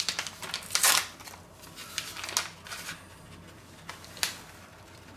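Paper sachet of powdered sugar being crinkled and tapped as the sugar is shaken out: a scatter of soft rustles and clicks, the loudest about half a second in and again about four seconds in.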